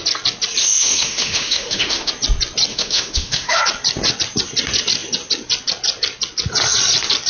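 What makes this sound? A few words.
clicking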